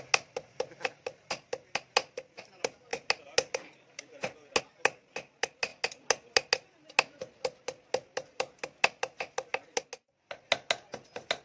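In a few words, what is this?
hammer on anvil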